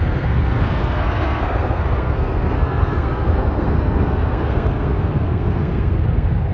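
Twin jet engines of a Condor Boeing 757-300 running at high power on its takeoff roll: a loud, steady engine noise with a deep rumble underneath.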